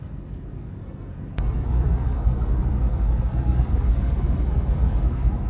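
Steady low rumble of road and engine noise inside a moving car, stepping up abruptly in loudness about a second in.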